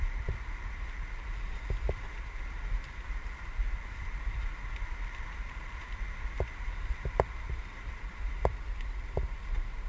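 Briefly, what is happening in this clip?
Mountain bike riding over a dirt forest singletrack, heard through a helmet-mounted GoPro: a steady low rumble with wind on the microphone and scattered clicks and knocks from the bike over bumps.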